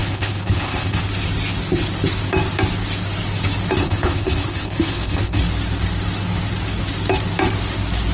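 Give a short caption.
Sambal chili paste sizzling in a nonstick frying pan while a wooden spatula stirs it, with frequent light scrapes and taps of the spatula against the pan.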